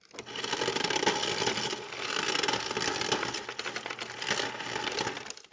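Refrigerator door dispenser crushing ice: dense crackling and clattering of ice being ground and dropping out, with a steady faint hum beneath, dipping briefly about two seconds in and stopping just before the end.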